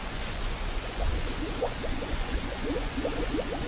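Plastic bottle held under the water of a pool as it fills: air escapes in a quick run of short bubbling gurgles, starting about a second in.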